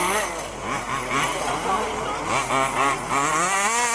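Several 1/5-scale off-road RC cars racing, their small two-stroke petrol engines buzzing and revving, the pitch rising and falling with the throttle. Near the end one car comes louder and its engine climbs in pitch as it accelerates.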